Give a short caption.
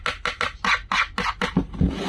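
Clear plastic film wrapping being crinkled, rustled and torn off.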